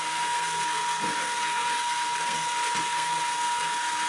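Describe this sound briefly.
LEGO electric motor and gear train running steadily, turning a Reuleaux-triangle mechanism inside a square frame, with a constant whine over an even whirring hiss.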